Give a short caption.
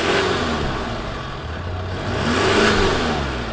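2021 Chevrolet Colorado's 2.8-litre Duramax turbo-diesel inline-four idling.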